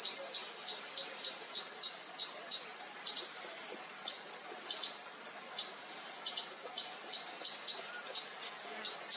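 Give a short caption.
Steady, high-pitched drone of insects running throughout.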